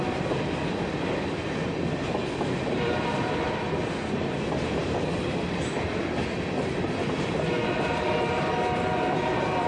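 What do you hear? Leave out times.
Freight train of coal cars rolling past close by, with steady wheel-on-rail noise.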